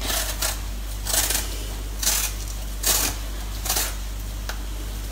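Vegetable peeler scraping the skin off an apple: five faint scraping strokes, about one a second.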